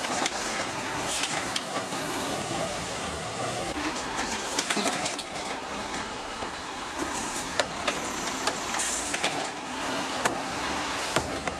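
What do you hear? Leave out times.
Automated side-loader garbage truck emptying a plastic recycling cart: diesel engine and hydraulic lift arm running steadily, with the cart knocking repeatedly against the arm and hopper as it is dumped and set down, and short air-brake hisses.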